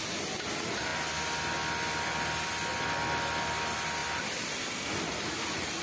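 Yamato industrial flatlock sewing machine running for about three seconds as it stitches the bottom hem of a T-shirt, its steady motor hum starting about half a second in and stopping near the end. Underneath is the constant noise of a garment factory floor.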